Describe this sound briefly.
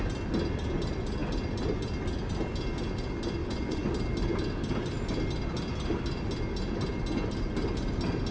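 Coal train hopper cars rolling past on the rails at steady speed: a continuous low rumble of wheels on track.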